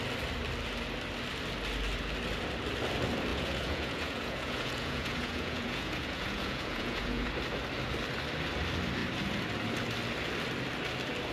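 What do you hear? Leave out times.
H0-scale model train running along the layout's track: a steady rolling noise of metal wheels on the rails, with a low hum that comes and goes.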